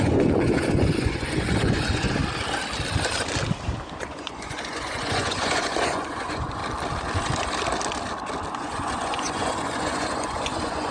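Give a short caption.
Hawkin's Bazaar Colossus toy radio-controlled monster truck driving over gravel and grass, its small electric motor and gears whining up and down as it speeds up and slows.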